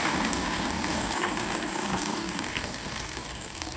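A stream of urine pouring into a white plastic bucket already partly full of urine, splashing and frothing in the liquid. It is steady and gets slightly quieter toward the end.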